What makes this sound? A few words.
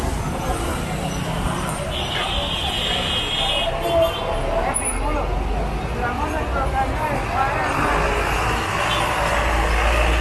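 street traffic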